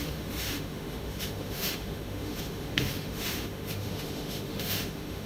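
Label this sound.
hands rubbing flour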